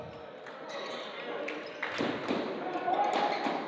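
A basketball bouncing on a hardwood gym court, with the voices of players and spectators in the gymnasium. Sharp knocks start about halfway through, over a steady background of crowd and room noise.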